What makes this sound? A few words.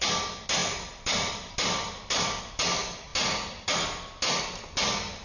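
hammer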